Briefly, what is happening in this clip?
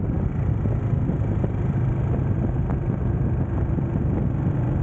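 Ducati Panigale sportbike engine cruising on the highway, a steady drone at a nearly constant pitch.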